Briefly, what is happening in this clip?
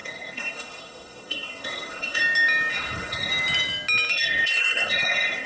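Wind chimes ringing irregularly in the breeze.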